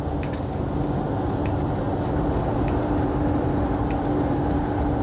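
Heavy truck on the move, heard from inside the cab: a steady engine and road drone with a constant hum running under it.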